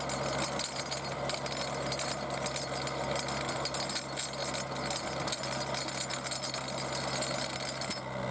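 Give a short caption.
Small auger drill rig's engine running under load as the auger bores into the ground, with a steady grinding.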